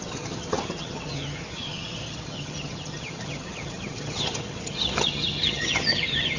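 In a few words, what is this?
bird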